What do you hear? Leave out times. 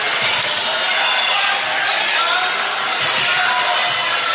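Basketball being dribbled on a hardwood court during live play, over a steady murmur of the arena crowd.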